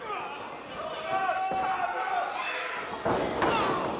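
Voices shouting, then two heavy impacts in a wrestling ring near the end, the second the loudest, as wrestlers hit the ring.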